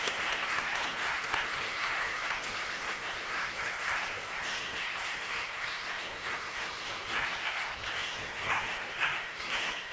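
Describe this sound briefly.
Audience applauding, a dense, steady clapping.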